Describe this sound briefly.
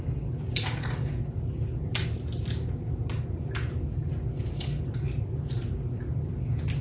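Close-up eating of a seafood boil: an irregular run of sharp clicks and cracks from shells and wet mouth sounds, over a steady low hum.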